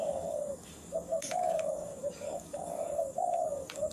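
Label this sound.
dove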